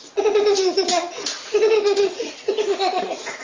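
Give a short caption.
Young child laughing in high-pitched, breathy bouts.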